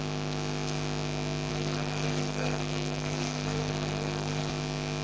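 Steady electrical mains hum: a low buzz made of several even tones.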